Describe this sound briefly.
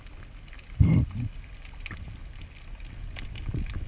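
Underwater noise as heard through a diving camera's housing: a steady low water rumble and hiss.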